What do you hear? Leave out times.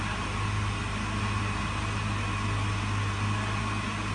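Stratasys Objet260 Connex3 3D printer running with a steady mechanical hum and a thin whine.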